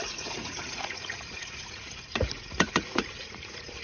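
Running water trickling over cleaned squid in a plastic colander as they are rinsed, with a few sharp knocks of handling about two and a half to three seconds in.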